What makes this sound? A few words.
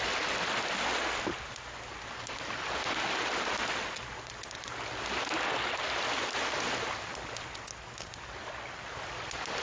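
sea waves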